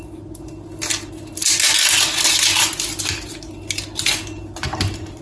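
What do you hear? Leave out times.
Chef's knife cutting a raw onion on a bamboo cutting board.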